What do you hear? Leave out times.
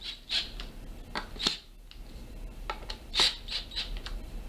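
Cordless drill driving screws down into a wooden banjo rim in many short bursts, one after another, tightening the screws until the rim closes fully on the head.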